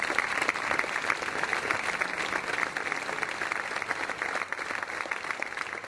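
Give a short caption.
Large crowd applauding steadily after a speech.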